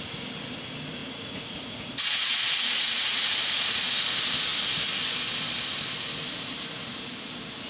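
A sudden loud hiss of compressed air venting from a train's air system at a station, starting about two seconds in and slowly fading over the next several seconds. Before it, the departing double-deck regional train runs faintly.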